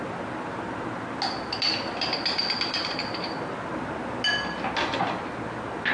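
Metal spoon clinking and tapping against glass while thick condensed milk is scooped from a jar into a bowl. A quick run of ringing taps comes about one and a half seconds in, then a few single clinks.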